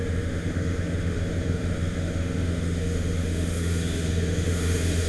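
Vehicle engine running at a steady cruise, an even hum that holds one pitch.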